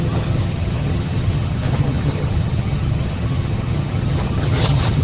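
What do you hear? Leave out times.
A steady, high-pitched insect chorus, with scattered clicks and rustles from hand pruning shears cutting goldenrod stems.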